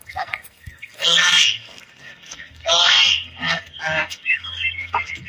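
Domestic white goose honking loudly, two long harsh honks about a second and a half apart with shorter calls between, as it clamours for food. Faint high cheeps from chicks come in about two-thirds of the way through.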